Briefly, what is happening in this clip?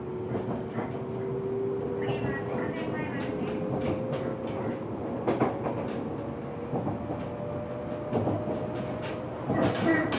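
Fukuoka City Subway 1000N series electric train heard from inside the car as it pulls away and accelerates: the traction motor and inverter whine climbs in several rising tones while the running rumble builds. Wheels click over rail joints now and then.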